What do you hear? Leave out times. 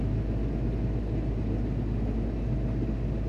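Steady machinery drone aboard a ship: a deep, even rumble with a faint steady hum above it, unchanging throughout.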